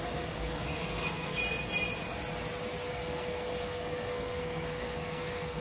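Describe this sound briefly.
Multi-blade sawmill machine running steadily on its rail track, a continuous motor hum and machine noise.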